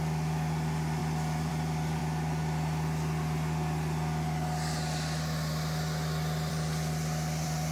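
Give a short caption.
Nilfisk CR2250 scrubber running steadily with a constant low hum as it scrubs and vacuums up water through its rear squeegee.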